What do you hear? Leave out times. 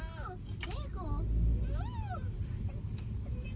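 A cat meowing over and over in short rising-and-falling cries, many of them in quick succession, over the steady low rumble of road noise inside a moving car.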